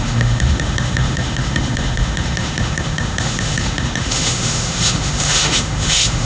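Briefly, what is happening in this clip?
Manual microshading hand tool with a 14 flex flat needle tapping into a practice skin pad.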